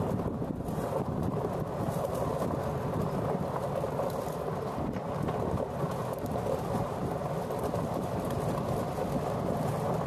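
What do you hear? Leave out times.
1998 Ford F-Series water truck's engine idling, a steady, even rumble.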